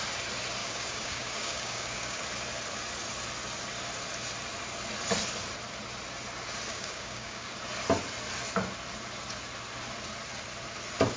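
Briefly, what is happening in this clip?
Onions, tomatoes and spices frying in butter and oil in a stainless steel pot: a steady sizzle that slowly gets quieter, with a few sharp clicks and knocks along the way.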